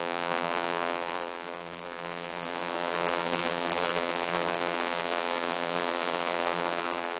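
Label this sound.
waves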